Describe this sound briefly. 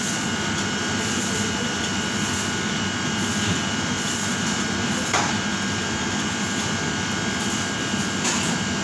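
Steady mechanical hum holding several constant tones.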